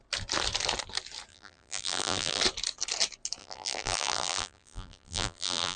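Packaging of a pack of patterned craft paper crinkling and tearing as it is handled and opened, in four bursts of a second or so each, the loudest about two seconds in.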